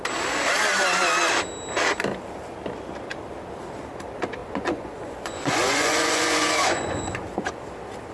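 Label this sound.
electric screwdriver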